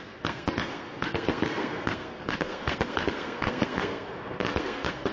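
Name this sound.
firework cake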